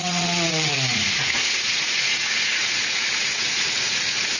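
Whole fish deep-frying in a wok of hot oil, the oil sizzling loudly and steadily.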